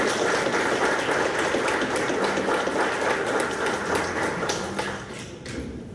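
Audience clapping, a dense patter of many hands that dies away about five and a half seconds in.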